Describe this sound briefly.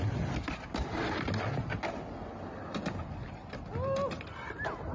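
Skateboard wheels rolling on rough concrete, with a string of sharp clacks and knocks from the board.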